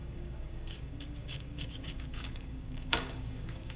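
Utility knife blade scraping and cutting along old tape at the edge of a Mylar book-jacket cover, with a string of small scratches and paper-and-plastic rustles. One sharp tap about three seconds in as the knife is set down on the table.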